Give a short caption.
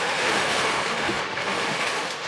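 Heavy rain pattering steadily on a car's roof and windscreen, heard from inside the car, with a dense hiss of many individual drop hits.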